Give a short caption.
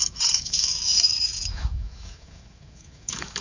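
Metal clicks, clinks and scrapes as a Hunt MX4 Tactical semi-automatic shotgun, a Benelli M4 clone, is stripped by hand. Its parts come off and are set down on a wooden table.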